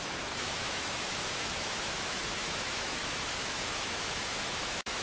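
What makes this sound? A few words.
static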